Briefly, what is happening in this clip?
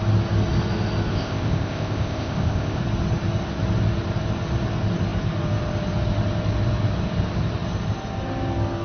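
CNC machine milling a crankshaft under flood coolant.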